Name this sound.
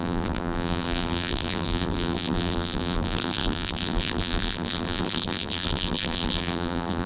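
knife cutting meat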